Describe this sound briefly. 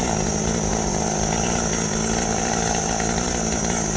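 Chainsaw engine running.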